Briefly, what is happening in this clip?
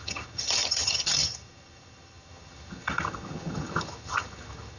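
Small metal lock parts being handled while a pin-tumbler lock cylinder is gutted: scattered sharp clicks and brief scrapes as the plug is worked out with a follower and a pick, pins kept in place.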